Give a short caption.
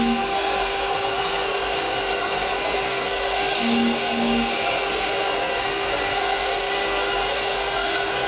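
Handheld craft heat tool (embossing heat gun) running steadily with a fan whine while blowing hot air to dry texture paste.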